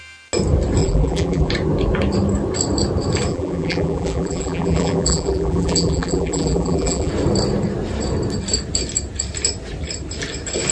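A cat eating from a small dish: faint, irregular small clicks of chewing and licking, starting about half a second in after a short silence.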